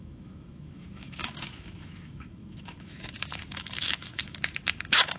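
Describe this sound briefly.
A trading card pack wrapper being torn open by hand, crinkling and tearing.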